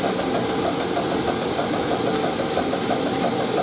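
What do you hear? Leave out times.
Steady machine hum of running lab equipment.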